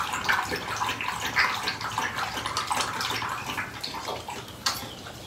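Metal spoon scraping and tapping in a stainless steel bowl as food is scooped and eaten: quiet, irregular small clicks and scrapes over a faint hiss, with a sharper clink about four and a half seconds in.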